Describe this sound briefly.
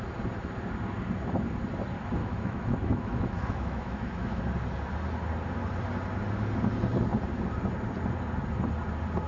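Federal Signal Eclipse 8 outdoor warning siren ending its steady Alert tone.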